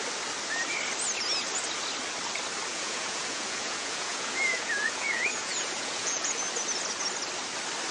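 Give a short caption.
Steady rush of running water, like a stream, with birds chirping briefly a few times.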